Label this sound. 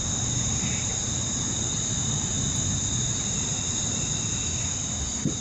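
cricket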